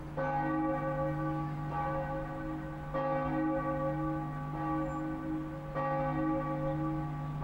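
Deep bell tolling, struck three times about three seconds apart, each stroke ringing on over a steady low drone.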